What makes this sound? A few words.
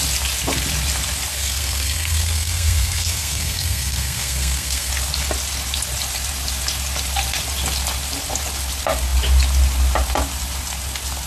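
frying food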